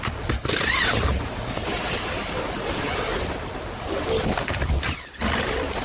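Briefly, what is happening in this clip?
Wind buffeting the microphone in irregular gusts, with several louder surges and brief dropouts.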